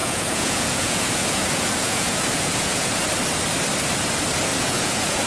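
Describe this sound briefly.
Dudhsagar Falls, a tall multi-tiered waterfall, pouring over rock into a pool below: a loud, steady rush of falling water.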